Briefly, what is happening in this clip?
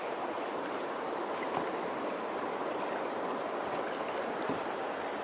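Fast river water rushing and splashing along the hull of a moving canoe, a steady wash of sound.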